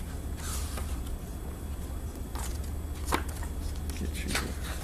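Picture book being opened and its pages handled: a handful of soft paper rustles and taps over a steady low room hum.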